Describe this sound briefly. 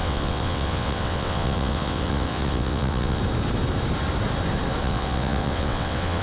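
DIY electric motorcycle riding at a steady speed: a high, steady whine from the electric drive over a heavy rush of wind and road noise.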